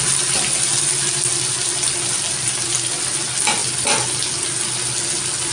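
Sliced onions and dry red chillies sizzling in hot oil in an aluminium kadhai, a steady hiss, with a few sharp clinks of the metal spatula near the middle as it is set down.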